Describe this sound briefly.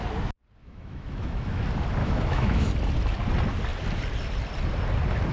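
Wind buffeting the microphone over the wash of ocean waves.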